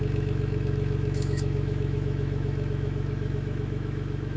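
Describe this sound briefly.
BMW N52B30 3.0-litre inline-six idling after a cold start, heard at the tailpipes of a BMW Performance exhaust with a dummy middle silencer.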